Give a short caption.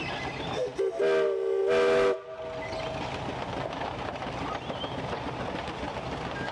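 Steam whistle on a Frick Eclipse steam traction engine.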